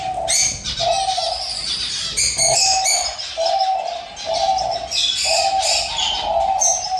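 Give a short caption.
A flock of aviary finches, zebra finches among them, chirping and calling constantly, over a low cooing of doves repeated again and again.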